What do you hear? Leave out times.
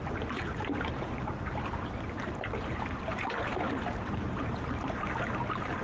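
Water splashing and trickling as sprint-canoe paddles work the water, with scattered sharper splashes at irregular moments.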